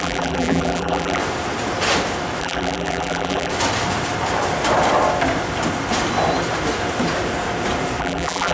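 Bowling alley din: a steady rumble of balls rolling down lanes and pinsetter machinery running, with scattered clacks of balls and pins. The loudest is one sharp clack near the end.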